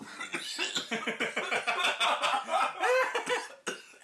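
A man coughing and laughing in rapid fits, set off by the strong smell of Limburger cheese.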